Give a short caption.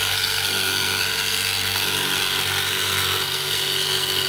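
Corded jigsaw cutting through a van's sheet-metal roof panel.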